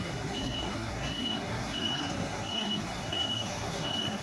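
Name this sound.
road roller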